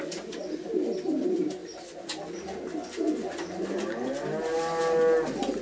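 Domestic pigeons cooing in a loft, many low coos overlapping, with a few light clicks. Near the end one longer drawn-out call rises and then holds.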